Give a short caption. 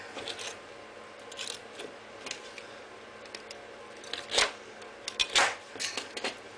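A knife blade cuts the worn abrasive cloth from the rim of a flap sanding disc, drawn along a putty knife edge. It makes short, sharp scraping cuts at an irregular pace, sometimes in quick clusters.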